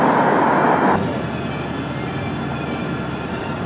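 City street traffic noise: a louder rush for about the first second, then a steadier, quieter background of traffic.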